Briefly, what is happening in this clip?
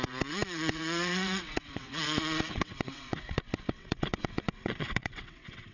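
125 cc two-stroke motocross bike engine under riding load, revving up hard and dropping back over and over as it is worked through the gears and eased off for turns, with frequent short knocks.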